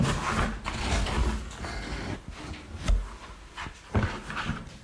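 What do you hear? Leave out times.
A large cardboard box being handled and carried: scraping and rustling of the cardboard with several sharp knocks.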